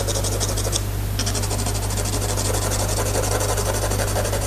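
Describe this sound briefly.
Colored pencil and pastel scratching across paper in repeated shading strokes, coming in spells with short pauses. A steady low hum runs underneath, and there are a few brief knocks.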